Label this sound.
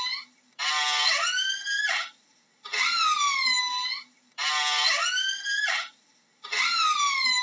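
orca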